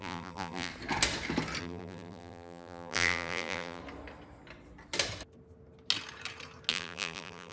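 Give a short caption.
Plastic balls of a VTech Marble Rush run rolling and clattering through plastic tracks, chutes and a bowl funnel.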